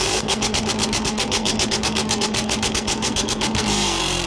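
Subaru Impreza's flat-four engine held at high revs through its exhaust, the note stuttering evenly at about eight pulses a second. Near the end the stutter stops and the revs fall away.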